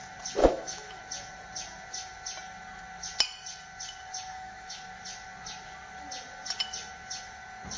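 High chirps from a small bird repeating evenly, about three a second. Two sharp clicks cut through, the louder one about half a second in and another about three seconds in, from a knife striking the glass plate as bitter melon is cut.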